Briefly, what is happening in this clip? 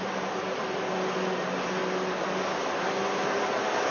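Class 234 'Ludmilla' diesel locomotive with its V16 diesel engine running steadily at idle, a loud even drone with a constant hum, while it is slowly turned on a turntable.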